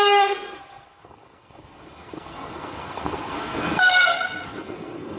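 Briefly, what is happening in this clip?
Siemens Vectron (class E193) electric locomotive running light through a station and sounding its horn in three short blasts.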